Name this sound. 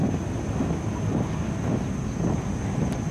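marching footsteps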